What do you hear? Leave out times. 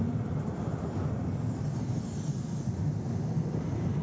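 InterCity 125 (Class 43 HST) passing close at low speed.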